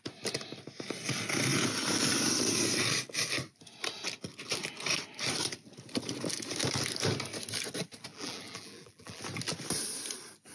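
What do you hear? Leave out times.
Clear plastic packing tape on a cardboard box being split and the flaps pulled open.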